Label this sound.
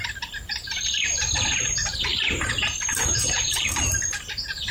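bird chicks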